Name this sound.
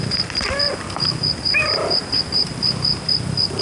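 cricket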